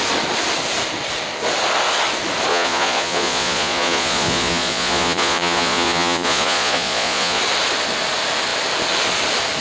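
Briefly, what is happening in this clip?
High-pressure water jet from a Kranzle 1152TST pressure washer spraying steadily onto a car's wheel and bodywork, rinsing off foam with a loud hiss.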